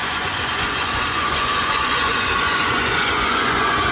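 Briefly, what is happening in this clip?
Steam-hauled passenger train passing: the coaches' wheels clack over the rail joints under a steady hiss of steam.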